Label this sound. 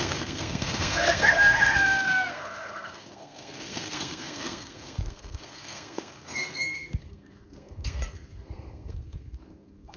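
chickens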